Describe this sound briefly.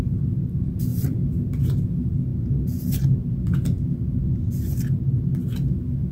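Pokémon trading cards being flipped through one at a time from a freshly opened booster pack.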